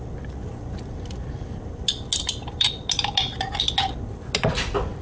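Table knife clinking and scraping against the inside of a glass jam jar as jam is scooped out: a quick run of sharp, ringing clinks about two seconds in, then a duller knock near the end.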